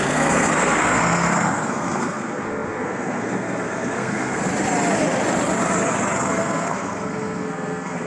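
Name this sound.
go-kart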